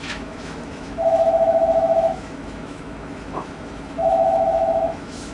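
Telephone ringing twice: a warbling, trilled ring about a second long each time, with a pause of about two seconds between the rings.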